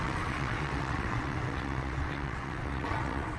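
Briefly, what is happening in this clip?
Steady street noise with a low rumble of vehicle traffic.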